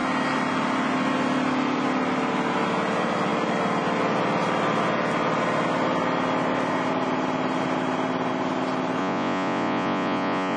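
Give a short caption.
Engine running steadily at a constant speed, a continuous drone with several steady pitched tones.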